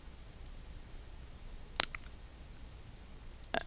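Computer mouse clicks over quiet room tone: a sharp click about one and a half seconds in with a fainter one just after, and another click near the end.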